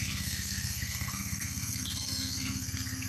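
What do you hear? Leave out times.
Oil sizzling and crackling in a frying pan around pieces of vegetarian mock mackerel, with a low steady pulsing hum underneath; the sizzle slowly gets quieter.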